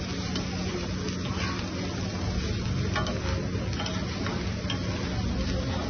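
Eggs and dosa batter sizzling on a flat iron griddle while a metal spatula scrapes and chops an omelette on it, with a few light clinks of the spatula against the iron, over a steady low hum.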